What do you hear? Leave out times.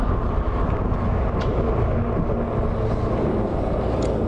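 Wind rumbling on the microphone and road noise from a folding fat-tyre electric bike riding at low speed.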